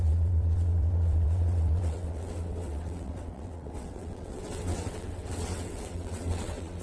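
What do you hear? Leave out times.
Scania OmniDekka double-decker bus, heard from inside the lower deck: a deep engine drone builds under load.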